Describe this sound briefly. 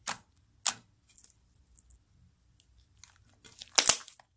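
Over-activated, jiggly glue slime being squeezed and poked by hand for ASMR: scattered sharp clicks and small pops as trapped air bursts.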